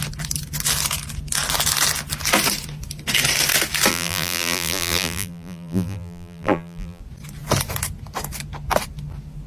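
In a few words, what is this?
plastic packaging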